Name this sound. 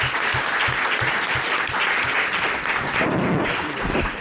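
applause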